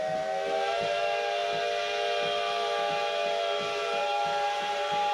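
Steam locomotive's whistle blowing one long chord of several tones, rising slightly in pitch about half a second in, then cutting off abruptly.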